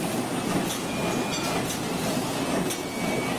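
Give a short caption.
Automatic hamburger packing machine running: a steady mechanical clatter.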